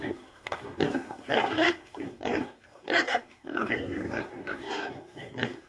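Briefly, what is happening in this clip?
Pigs grunting and squealing in short, irregular, overlapping calls.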